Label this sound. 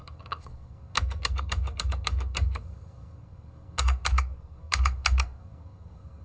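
computer keyboard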